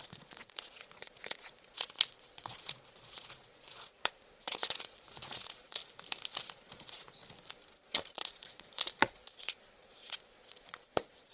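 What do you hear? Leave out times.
Blocks of crunchy gym chalk being broken apart and crushed by hand in loose chalk powder.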